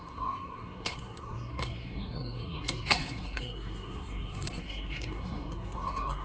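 A billhook blade nicking the bark of a resin-tapped sambrani tree: a few sharp, faint clicks, the loudest about two and a half seconds in, over faint bird chirps and low outdoor hum.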